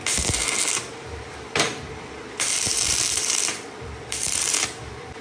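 Stick arc welding: the electrode's arc crackling and sizzling in three short bursts, each under about a second, laying tack welds on steel. A sharp tap comes between the first two bursts.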